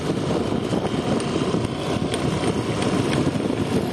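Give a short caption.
Steady engine drone and wind rush heard from on board a motorcycle riding at an even speed along a road.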